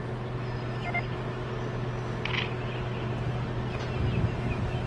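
A steady low mechanical hum over background noise, with a short beep about a second in and a few faint high chirps near the end.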